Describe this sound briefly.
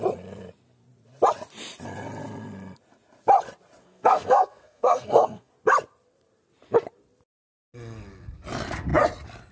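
Bakarwal puppy barking again and again in short, separate barks.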